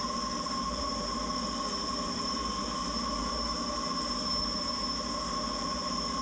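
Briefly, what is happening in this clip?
Puma 2600SY II lathe's live-tool milling spindle running an end mill through Teflon during four-axis simultaneous milling: a steady high-pitched whine over a steady machine hum.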